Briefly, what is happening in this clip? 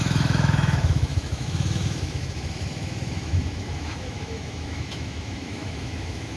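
A vehicle engine running steadily at idle.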